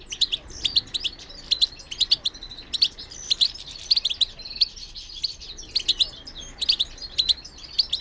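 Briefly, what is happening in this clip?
European goldfinch singing: a continuous, fast twittering of high chirps and trills.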